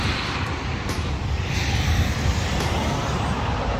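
Road traffic: a steady rumble with a few swells as vehicles pass.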